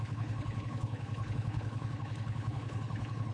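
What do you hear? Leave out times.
Yamaha Exciter 135's single-cylinder four-stroke engine idling with a steady, even beat.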